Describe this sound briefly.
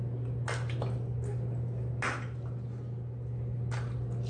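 Water-filled rubber squishy balloon being squeezed and kneaded in the hands.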